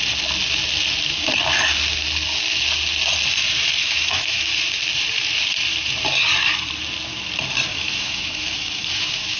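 Mashed boiled potato and chopped peppers sizzling in a pan of hot oil while a slotted metal spoon stirs them, with a steady hiss. The spoon scrapes the pan a few times, loudest about six seconds in.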